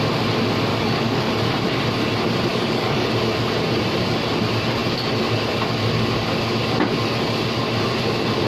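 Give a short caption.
Heidelberg offset printing press running steadily, a dense, even mechanical noise that holds unchanged throughout.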